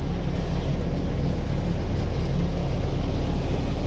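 Mahindra tractor engine driving a Vishwakarma thresher at a steady speed while dry fenugreek plants are fed in: a steady low engine drone under the even noise of the threshing machine.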